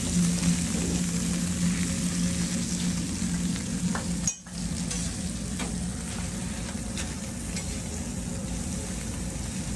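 Steak picadas sizzling on a flat-top griddle over a steady low hum, with a few light clicks of a metal spatula. The sound cuts out briefly about halfway through.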